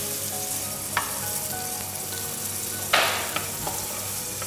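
Sliced bell pepper frying in hot oil in a pan, sizzling steadily while a wooden spatula stirs it. There is a light knock about a second in and a brief louder burst about three seconds in.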